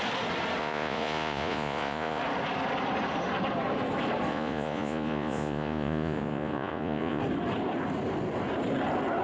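Steady, loud jet noise from a formation of KAI T-50B jets, each with a single General Electric F404 turbofan, flying past overhead.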